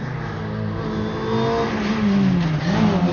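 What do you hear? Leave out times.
Nissan Micra rally car's engine running hard as the car passes at speed.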